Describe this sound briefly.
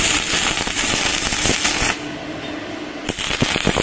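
Stick (MMA) welding arc from a mini DC inverter welder burning an electrode on steel plate: dense, steady crackle and sizzle.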